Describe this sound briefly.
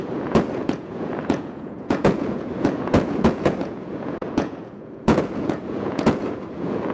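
Fireworks display: aerial shells and crackling stars going off in a dense, rapid string of bangs and crackles with no break.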